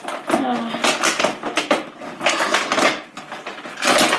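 Clear plastic toy packaging crinkling and crackling as it is pulled and torn open by hand, in irregular clusters of sharp snaps.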